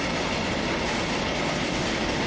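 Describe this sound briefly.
Freight train of empty stanchioned flat wagons rolling steadily past on the rails, a continuous rumble and clatter of wheels on track.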